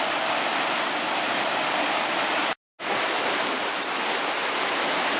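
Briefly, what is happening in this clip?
Steady rush of a fast stream running over rocks.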